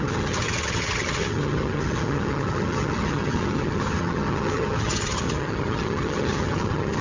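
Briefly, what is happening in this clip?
Electric impact wrench hammering in four short bursts.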